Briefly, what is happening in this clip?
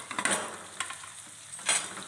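Chopped shallots and green chillies sizzling in hot oil in a nonstick kadai as they are stirred with a metal slotted spoon. Steady sizzling hiss with several sharp scrapes and clatters of the spoon against the pan.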